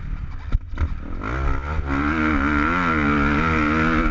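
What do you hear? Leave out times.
KTM 250 SX-F single-cylinder four-stroke motocross bike being ridden hard.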